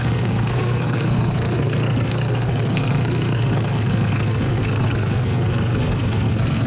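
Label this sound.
motorcycle engine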